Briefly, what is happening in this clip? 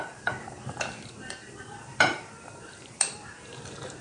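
A metal spoon scraping and clinking against a glass bowl as boiled chickpeas are tipped and spooned out into another glass bowl: a string of faint, sharp clinks.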